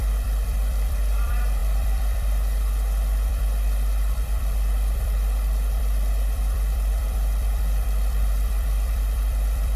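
A steady low hum with no speech over it, even in level throughout.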